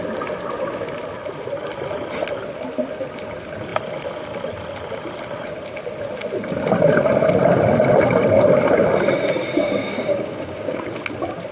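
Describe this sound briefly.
Scuba diver breathing through a regulator underwater: a low water hiss.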